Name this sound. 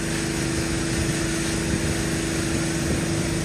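pressure washer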